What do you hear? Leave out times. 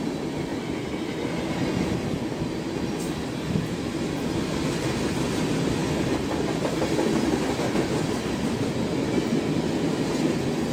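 Freight train of tank cars rolling past: steel wheels rumbling and clattering steadily over the rails.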